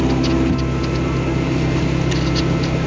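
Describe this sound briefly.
Rain ticking on a car, heard from inside the cabin.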